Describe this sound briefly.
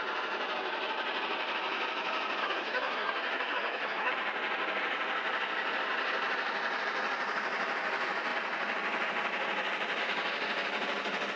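Steam locomotive hauling a train of passenger coaches, approaching under power with a heavy exhaust plume.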